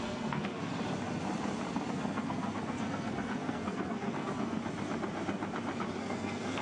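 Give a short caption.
Tracked hydraulic excavators digging out spoil, their diesel engines running steadily under frequent clanks and cracks of buckets, tracks and rubble.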